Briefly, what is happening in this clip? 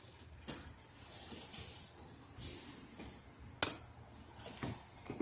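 Small metallic clicks and taps from hands working the light fixture's metal mounting parts.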